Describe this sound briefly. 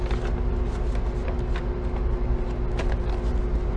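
Paper rustling with scattered light taps as dollar bills and a paper cash envelope are handled, over a steady low hum.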